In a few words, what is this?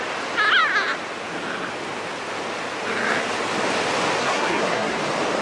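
surf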